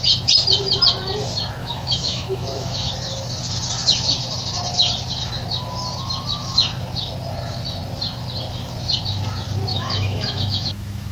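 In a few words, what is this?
bird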